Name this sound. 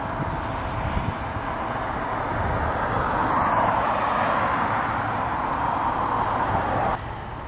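jet engine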